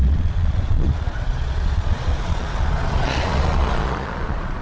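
Wind buffeting the microphone of an action camera on a moving mountain bike: a loud, gusty low rumble, with a rushing noise swelling briefly about three seconds in, from the bike rolling on asphalt.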